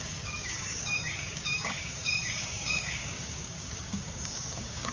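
Small bird calling in the background: a run of four short, evenly spaced high chirps from about half a second in, and falling whistled notes near the end, over a steady low rumble.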